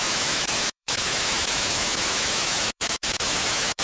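Television static: a loud, even hiss that starts a moment in and cuts out briefly about a second in and twice around three seconds in.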